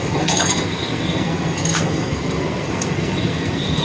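A plastic hand-held cupping suction pump and its cups being worked, giving a handful of sharp plastic clicks and two brief high squeaks as the cups are drawn onto the skin, over a steady low hum.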